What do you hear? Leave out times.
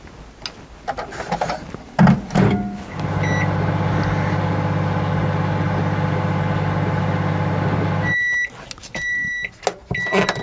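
Samsung microwave oven heating a ceramic-fibre kiln to melt brass: door clicks shut.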